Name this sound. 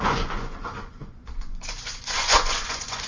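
card pack wrapper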